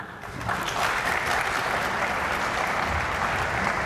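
Audience applauding, the clapping swelling in under a second in and holding steady.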